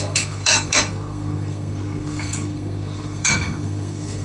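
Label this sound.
spoon and bowl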